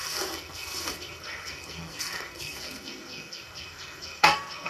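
Water boiling in a pan with diced vegetables and instant noodles, a steady run of small bubbling pops. A single sharp click about four and a half seconds in.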